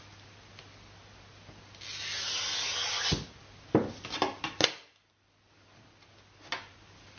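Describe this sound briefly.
Handling noise while setting up to cut a sheet of glass.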